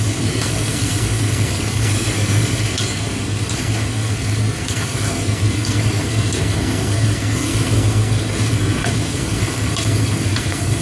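Shrimp and mixed vegetables sizzling as they are stir-fried in a steel pot, with a metal spatula scraping and clicking against the pot now and then. A steady low hum runs underneath.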